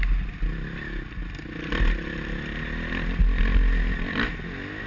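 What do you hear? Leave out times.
Honda CRF450R's single-cylinder four-stroke engine ridden hard on a motocross track, its pitch rising and falling again and again as the throttle is opened and shut, with rattling from the bike over the bumpy dirt, heard from a helmet-mounted camera.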